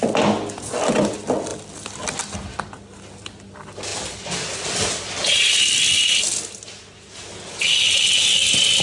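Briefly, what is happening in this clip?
Kitchen tap running into a stainless-steel sink.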